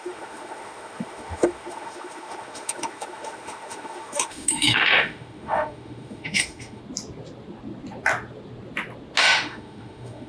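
Small parts of a take-down recurve bow riser being handled and laid on a tabletop: light clicks and knocks of a metal bolt, an Allen key and a plastic cup, with a louder clatter about four and a half seconds in and a sharp knock about nine seconds in.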